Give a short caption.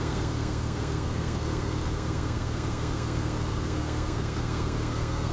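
Cessna 172's piston engine and propeller running steadily in cruise, heard from inside the cabin, with a steady hiss above the low hum.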